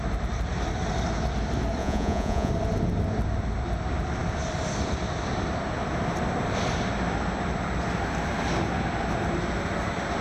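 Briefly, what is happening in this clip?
Diesel freight train moving past: Norfolk Southern locomotives running and freight cars rolling on the rails.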